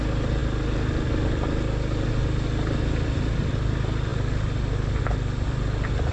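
Motorcycle engine running at a low, steady pace while riding over a rough dirt and gravel track, with a few brief clicks and knocks from the rough surface.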